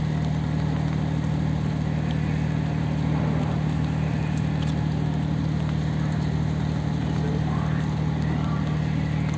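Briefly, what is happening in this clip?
Steady drone of marine diesel machinery: a low, even hum with one strong pitch that does not change.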